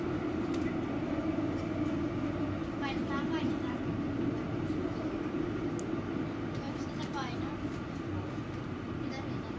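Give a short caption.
Valmet-Strömberg MLNRV2 tram heard from inside the car as it runs along street track.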